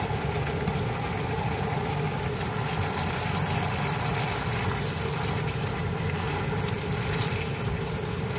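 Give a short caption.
Spaghetti and shrimp in sauce sizzling and bubbling in a frying pan while being stirred and tossed with chopsticks and a wooden spoon.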